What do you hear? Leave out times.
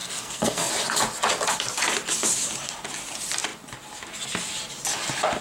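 A hardcover notebook and cardboard gift boxes being handled on a tabletop: an irregular run of scrapes, rustles and light knocks as the book is set into its box and the boxes are slid about.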